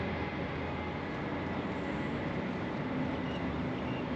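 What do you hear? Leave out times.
Melbourne Metro electric suburban train pulling out of a station and accelerating away.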